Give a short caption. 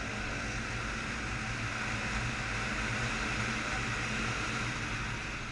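Yamaha WR250F enduro motorcycle's single-cylinder four-stroke engine running under way, revving up and down as it is ridden.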